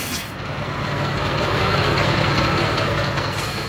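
Heavy truck engine running steadily, a low hum that grows a little louder about a second in.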